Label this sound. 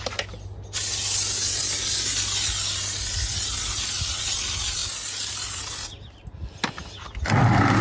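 foam sprayer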